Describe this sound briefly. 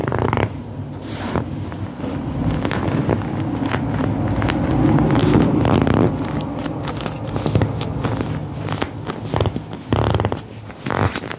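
Shiny quilted down puffer jacket with a plastic-like shell rustling and crinkling as a hand rubs and presses it. It comes as irregular swishes.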